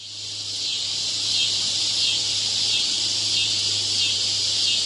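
Cicada buzzing: a steady, high-pitched insect drone that swells slightly about every two-thirds of a second and fades in over the first second, with a low steady hum underneath.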